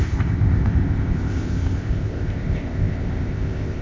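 Steady low rumble of a car, engine and road noise, heard from inside the cabin.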